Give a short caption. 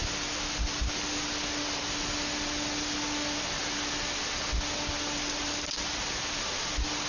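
Conquest 515 CNC router cutting parts from a sheet.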